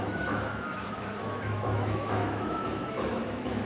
vir2Ual3 - Vir2Ual Aporee in background